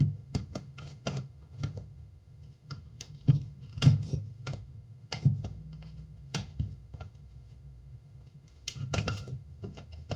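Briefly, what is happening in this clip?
Pliers clicking and scraping against a lamp socket's terminal and its metal housing: a string of irregular sharp metallic clicks.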